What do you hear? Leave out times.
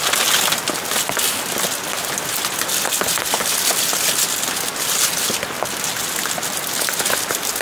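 Wood fire crackling in a small Winnerwell wood stove, with scattered sharp pops over a steady hiss. Plastic crinkles as food is handled from a plastic bag.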